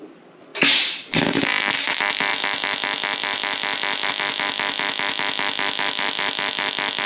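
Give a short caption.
AC pulse TIG welding arc on aluminium from a YesWelder TIG-250P ACDC inverter welder: a loud, even buzz with a fast regular pulsing.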